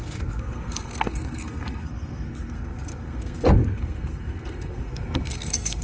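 Steady low rumble of a car's interior with keys jingling and small clicks throughout, and one loud thump about three and a half seconds in.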